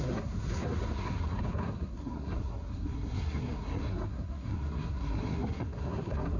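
Refrigerated boxcars of a freight train rolling through a grade crossing: a steady low rumble of steel wheels on rail, with frequent irregular clacks as the wheels pass over the rail joints and crossing.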